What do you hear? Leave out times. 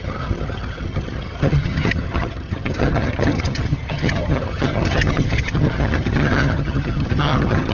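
Mountain bike descending a steep, dusty dirt trail: tyres rolling over loose dirt while the bike rattles and clicks over bumps, with low wind rumble on the microphone.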